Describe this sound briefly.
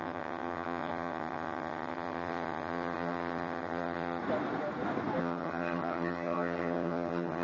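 Diesel engine of a lattice-boom crane running steadily while it hoists a load.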